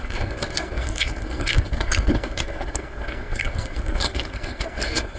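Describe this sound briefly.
Close-miked chewing and crunching of mouthfuls of rice and vegetables eaten by hand, with a steady run of small wet mouth clicks and crisp bites.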